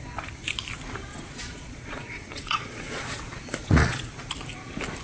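Light scattered clicks and rustles of seasoning being handled and shaken over raw steaks on a wooden cutting board, with one loud thump on the counter about four seconds in.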